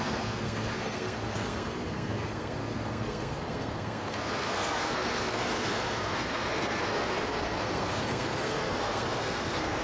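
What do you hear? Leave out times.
Passing boats' wake water rushing and splashing along the hulls, with boat engines running underneath.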